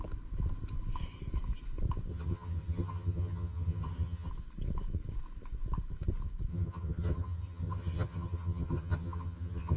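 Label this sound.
footsteps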